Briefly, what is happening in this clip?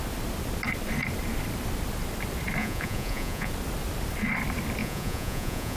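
Kayak paddle strokes.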